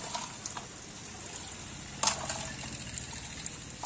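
Liquid sloshing and splashing as a plastic scoop is worked through a plastic cooler bucket of iced coconut drink, with a short clatter about two seconds in.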